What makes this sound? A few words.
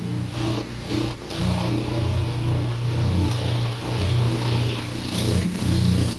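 water spray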